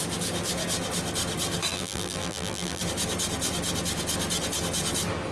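Handheld rasp grater scraping food over a plate in fast, even strokes, about eight a second. The strokes stop about four and a half seconds in, followed by a couple of light clicks.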